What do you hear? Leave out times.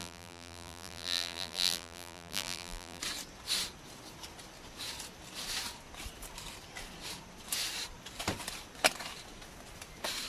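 Stiff Arenga palm leaf strips rustling and scraping against each other as they are woven over and under into a mat, in irregular scratchy bursts.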